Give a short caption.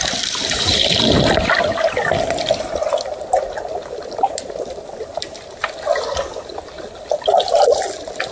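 Shallow sea water sloshing and gurgling, heard muffled from underwater, with scattered small clicks.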